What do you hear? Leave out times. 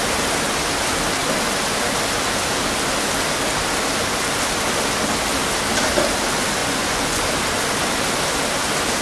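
Steady rain falling, a dense, even hiss.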